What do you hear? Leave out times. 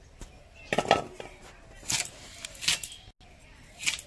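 Giant taro (mankochu) being cut on a boti, its fixed curved iron blade.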